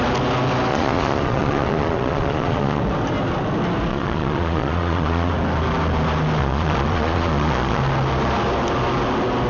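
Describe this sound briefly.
C-130H Hercules with its four turboprop engines, flying low overhead on approach to land.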